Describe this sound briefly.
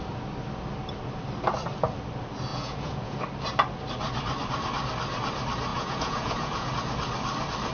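Fresh wasabi root being grated on a grater.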